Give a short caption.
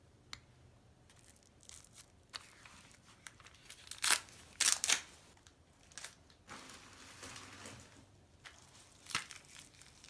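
Plastic wrapping crinkling and tearing in short, scattered bursts as wrapped coins are unwrapped by hand, with occasional sharp clicks.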